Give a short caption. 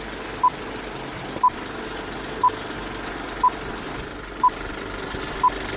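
Film-countdown leader sound.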